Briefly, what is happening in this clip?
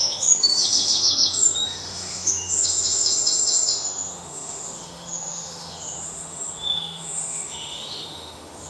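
Birds chirping and calling.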